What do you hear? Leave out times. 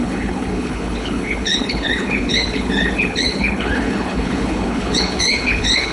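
Caged cockatiels chirping.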